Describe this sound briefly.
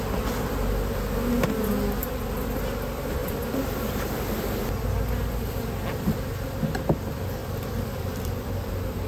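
Honeybees from an open hive buzzing, a steady hum, with a few short knocks.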